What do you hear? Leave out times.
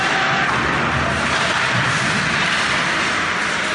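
Ice hockey play close to the boards: skate blades scraping on the ice and sticks clacking over a steady rink din.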